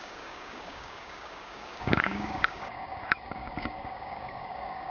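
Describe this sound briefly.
Shallow river water running over stones.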